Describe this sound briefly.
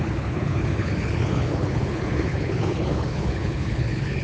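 Street traffic passing steadily, the continuous sound of car and motorcycle engines and tyres on the road.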